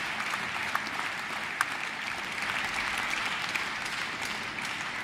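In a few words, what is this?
applause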